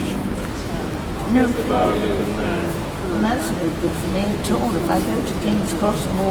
A second recording walking through the Royal Academy Charles I: King and Collector exhibition.
Recorded on a Zoom H2n
Mayfair, London, UK, 7 April 2018, ~11:00